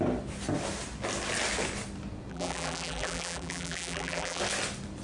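A couple of sharp knocks as parts are handled, then plastic parts bags and a paper wrapper crinkling and rustling as they are taken out and unwrapped.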